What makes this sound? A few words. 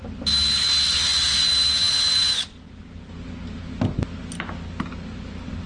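power tool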